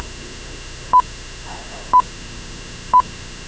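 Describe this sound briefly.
Countdown leader beeps on a broadcast tape.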